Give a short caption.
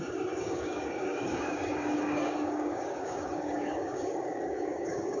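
Hong Kong MTR train running past the platform behind glass screen doors.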